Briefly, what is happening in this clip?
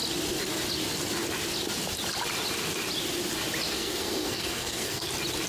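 A steady run of short, high chirps repeating throughout, with three short, low, pitched animal calls that rise and fall.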